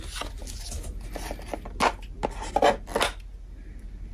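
Scissors cutting the ribbon on a small gift box. There is faint rustling of handling, then three sharp snips about two to three seconds in, the last one the loudest.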